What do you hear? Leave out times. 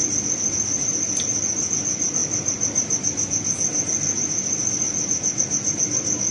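An insect trilling steadily: one continuous high, rapidly pulsing tone.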